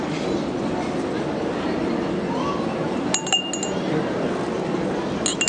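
Metal puja vessels on a plate clinking in two short clusters of sharp, ringing clinks, about three seconds in and again near the end, over a steady murmur of voices.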